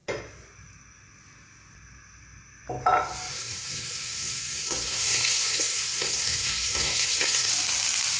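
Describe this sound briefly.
Butter melting and sizzling in a hot non-stick frying pan, stirred with a wooden spatula, with a few scrapes along the way.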